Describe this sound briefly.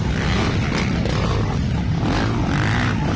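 Motocross dirt bike engines revving as the bikes ride past, their pitch rising and falling.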